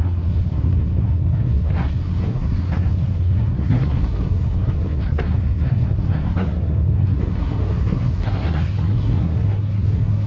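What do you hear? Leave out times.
Motorcycle engine running steadily at cruising speed, with heavy wind noise buffeting the microphone.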